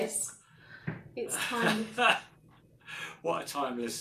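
A hymn's final sung note and piano chord die away, then people talk.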